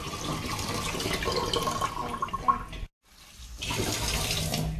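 Tap water running and splashing into a stainless steel bowl of chopped vegetables as they are rinsed by hand. The water sound cuts out abruptly about three seconds in and comes back a moment later.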